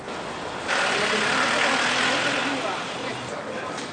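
Street traffic: a motor vehicle passes close by, its road noise swelling about a second in and easing near the end, with passers-by talking.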